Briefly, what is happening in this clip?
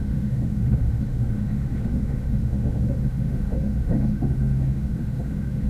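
Steady low rumble of a moving train heard from inside the carriage, with faint light knocks now and then.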